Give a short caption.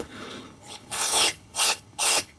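Aerosol can of penetrating lubricant sprayed in about five short hissing bursts onto the gear and bearings of an opened hand mixer.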